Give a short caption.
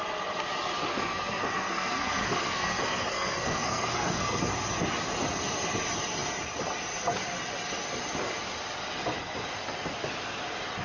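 Steam locomotive No. 1638 moving slowly on its own, a steady hiss with a squeal from the wheels and occasional sharp clanks and clicks from the running gear and track.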